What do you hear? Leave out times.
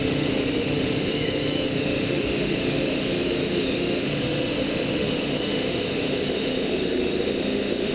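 Wood-Mizer LT15 portable bandsaw mill's engine idling.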